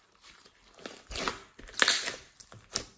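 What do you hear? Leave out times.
Hands kneading, squeezing and stretching a large mass of glossy slime mixed with small foam beads, making irregular sticky crackles and squelches.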